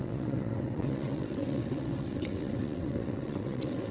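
Water with boneless chicken pieces coming to a boil in a pan over a gas burner on full flame: a steady low rumble of bubbling, with a few small pops.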